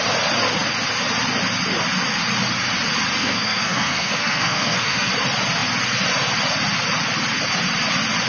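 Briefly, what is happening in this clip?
Fast-flowing river rushing over rocks and rapids: a steady, even hiss of running water.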